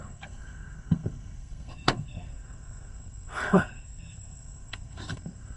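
Slow footsteps on a wooden boardwalk: a dull knock of shoe on planks about once a second, one heavier step a little past the middle.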